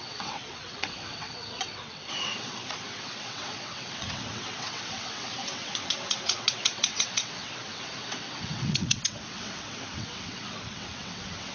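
Metal kitchen tongs clicking against a wire-mesh strainer and a pan as broccoli is scooped out of hot water: a quick run of about eight light taps, then a second short cluster of clicks over a dull low sound.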